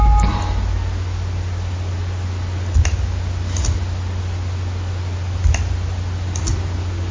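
A few faint, separate clicks of a computer mouse over a steady low electrical hum.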